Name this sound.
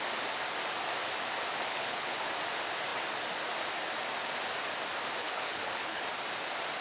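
rain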